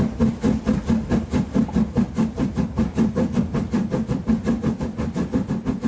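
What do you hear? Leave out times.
Metre-gauge steam locomotive pulling away.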